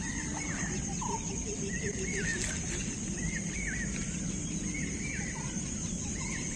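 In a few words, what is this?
birds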